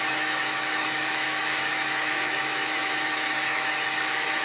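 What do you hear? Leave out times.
CNC lathe running with a rotating live-tooling end mill cutting flats on a turned metal part: a steady machine whir with several steady whining tones.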